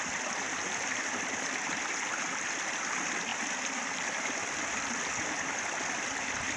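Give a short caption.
Shallow stream running steadily over a low rock ledge, a continuous rush and splash of water.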